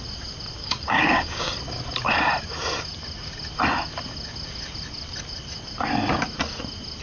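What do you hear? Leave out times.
Insects trilling steadily, with a higher chirp repeating evenly over it. Over this come a few sharp clicks of a knife tip against snail shells and several short slurping noises as cooked snails are sucked from their shells.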